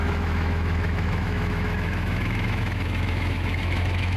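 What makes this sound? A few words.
diesel locomotive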